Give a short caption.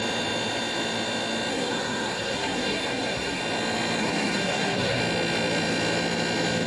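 1971 McGraw Edison Thomas Edison 6000 BTU window air conditioner running, its fan and compressor cooling: a steady airy rush with a hum of several even tones.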